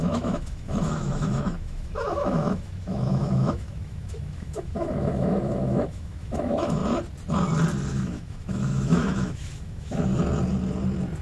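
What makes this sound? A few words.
cat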